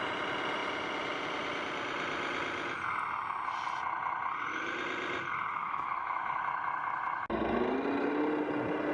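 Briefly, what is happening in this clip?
Engine sound of a radio-controlled Liebherr LRT 1100-2.1 crane model running steadily.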